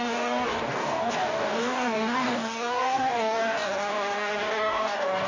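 Toyota Yaris WRC rally car's 1.6-litre turbocharged four-cylinder engine driven hard, its pitch rising and falling with throttle and gear changes, dipping about two and a half seconds in and then climbing steadily.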